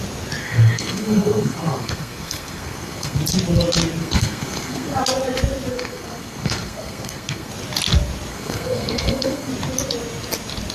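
Soft, irregular clicks of a small plastic puzzle cube being twisted by hand; its layers are stiff and hard to turn.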